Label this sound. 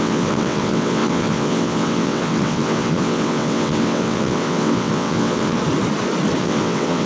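creek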